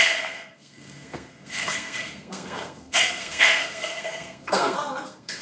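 Indistinct voices of workers, broken by short bursts of noise every second or so.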